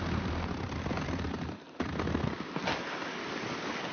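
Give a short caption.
Steady rushing noise of walking and hauling loaded toboggans along a packed snow trail.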